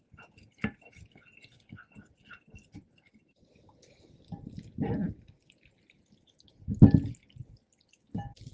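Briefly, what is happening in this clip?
Food being prepared, with no speech.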